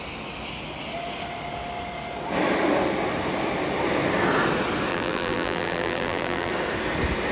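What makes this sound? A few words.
car wash dryer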